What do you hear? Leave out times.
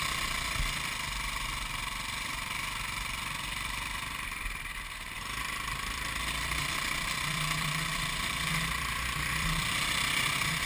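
Modified 196cc GX200-type single-cylinder four-stroke kart engine running, heard from a camera mounted on the kart itself.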